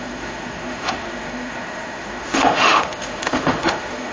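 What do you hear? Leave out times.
Kitchen knife cutting peeled pineapple into chunks on a cutting board: about six sharp knocks of the blade meeting the board, irregularly spaced, with small clicks between them.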